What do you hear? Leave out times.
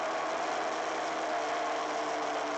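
Suzuki RMX250S 250cc two-stroke dirt bike engine running under way, loud and steady.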